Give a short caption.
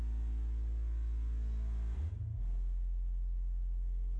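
A rap track played very loud through a car sound system with heavy, sustained sub-bass.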